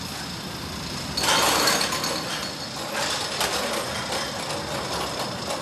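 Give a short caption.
Steel roller coaster train running along its track.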